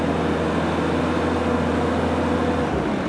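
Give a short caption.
Doosan D24 common-rail diesel in a Bobcat S530 skid-steer running at full throttle under hydraulic load. Its rail pressure is fluctuating and dropping away, which the mechanics take for a fuel delivery problem that makes the engine want to die off.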